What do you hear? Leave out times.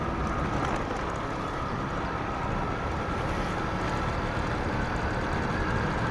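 Honda motorcycle engine running steadily on the move, with road and wind noise, its note rising and falling gently with the throttle.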